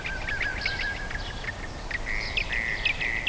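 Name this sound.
bird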